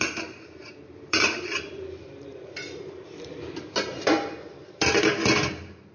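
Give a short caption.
A metal spoon clinking and scraping against an aluminium cooking pot while cooked pulao rice is turned over, in several separate spells of clatter.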